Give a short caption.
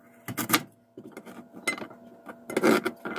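Kitchen knife chopping vegetables on a plastic cutting board: irregular single knife strikes.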